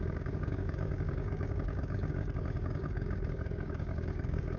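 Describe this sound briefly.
Tracker 50 outboard motor running steadily out of the water, cooled by a garden hose feeding its lower unit.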